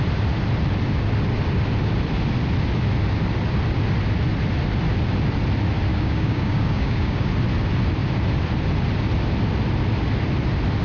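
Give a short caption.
BRM Citius ultralight aeroplane in steady flight: wind rushing over a wing-mounted camera, with the low, even drone of the propeller engine underneath.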